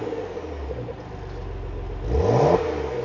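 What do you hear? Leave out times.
Porsche Macan engine revved through its sport exhaust while parked.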